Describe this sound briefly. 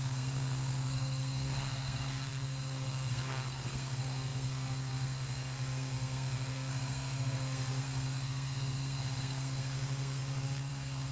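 Q800 multirotor drone's electric motors and propellers humming steadily, heard from its own onboard camera.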